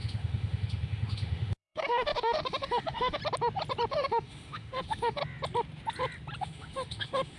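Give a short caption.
Grey francolins calling.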